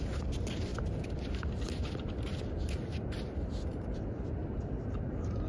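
Steady low wind rumble on the microphone, with scattered light scuffs and clicks as a man steps over to a surf-fishing rod in its holder and handles it.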